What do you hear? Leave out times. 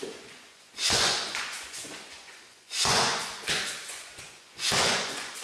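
Palm and fist strikes landing on a handheld striking pad.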